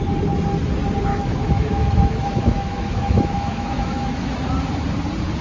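Kawasaki Heavy Industries C151 metro train pulling away from the station: rumble of wheels on the track with a steady high whine that fades out about four seconds in as the train draws away.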